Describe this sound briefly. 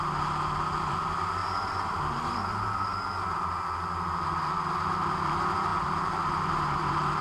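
A drone's electric motors and propellers running in flight.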